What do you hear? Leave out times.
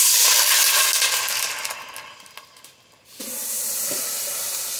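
Water poured from a cup into a hot stainless steel pot of browned chicken, loudly sizzling and hissing as it hits the pan.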